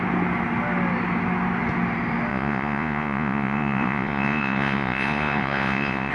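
Caterpillar 120G motor grader's diesel engine running steadily as it backs over gravel. A back-up alarm beeps three times about two-thirds of the way through.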